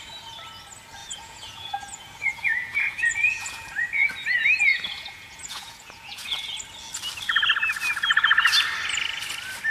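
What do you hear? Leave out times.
Morning chorus of many birds chirping and whistling at once, with overlapping short calls that swell and fade, over a faint steady tone.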